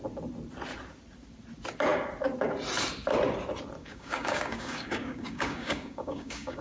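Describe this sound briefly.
Handling noise from fitting a fabric door storage bag to a plastic door panel: rustling and rubbing, broken by scattered sharp clicks and taps.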